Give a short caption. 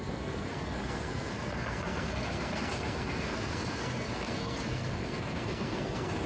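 Container freight train passing close by.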